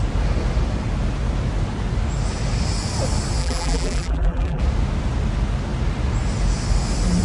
Sleeping with mild snoring
Gentle sleeping sounds, breathing and a mild snore.
bedroom, sleep, sleeping, snore, snoring